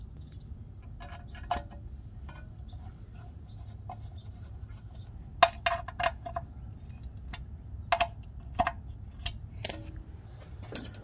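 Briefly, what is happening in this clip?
Scattered light clicks and metallic clinks from small engine parts being handled around a valve cover and rocker arms.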